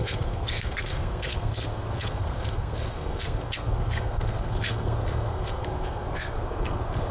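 Whitetail deer walking past the camera: a string of short rustling footfalls, two or three a second, on the forest floor.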